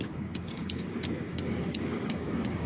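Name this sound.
hand tool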